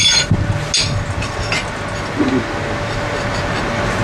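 Steel motor-mount bracket parts clinking against each other as they are handled and fitted together, with two ringing metal clinks in the first second, then light scraping and handling.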